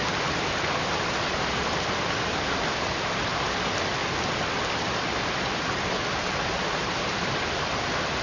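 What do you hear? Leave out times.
Steady rain ambience: an even hiss of falling rain at a constant level.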